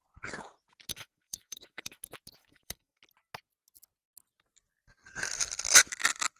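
Sugarcane being eaten: crisp clicks and snaps as the fibrous cane is chewed and its rind torn off with the teeth, then a loud crunching bite into the cane about five seconds in, lasting about a second.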